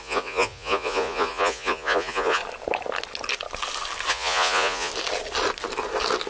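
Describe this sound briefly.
Close-miked eating of a stacked cheeseburger: bites and chewing.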